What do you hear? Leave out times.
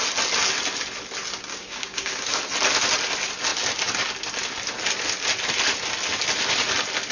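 Plastic bag crinkling and rustling as it is shaken with sliced squash and zucchini and dry fish-fry breading mix inside, the slices knocking together.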